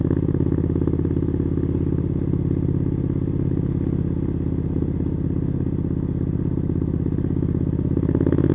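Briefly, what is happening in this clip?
Triumph Scrambler 900 parallel-twin motorcycle with aftermarket Arrow exhaust, under way.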